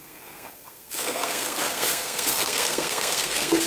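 Rustling of box packaging as a hand rummages through it for the next product, starting about a second in.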